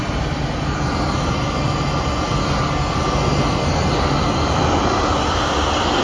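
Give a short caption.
Electric heat gun blowing steadily while heating paint protection film at the edge of a car's boot lid.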